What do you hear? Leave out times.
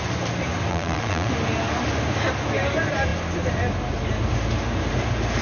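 A bus engine runs with a low steady hum under heavy rain beating on the windows, heard from inside the bus.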